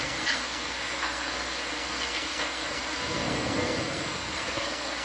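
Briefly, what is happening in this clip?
Steady fan-like hum of equipment in a small control room.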